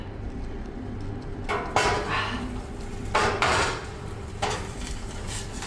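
Glass baking dish clattering and scraping on a wire oven rack as it is pushed in and shifted into place: several sharp clinks and scrapes, scattered a second or two apart.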